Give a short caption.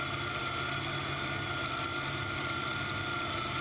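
Supercharged V8 engine of a modified-class pulling tractor idling steadily at close range, with a steady high whine over the rumble.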